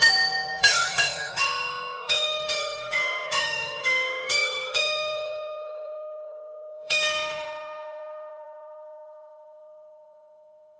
Rue Antoine Morelle, Bouchain, France - Bouchain - Carillon de l'église
Bouchain (Nord)
Carillon de l'église St-Quentin
Ritournelles automatisées + 10h.
France métropolitaine, France, 24 June 2020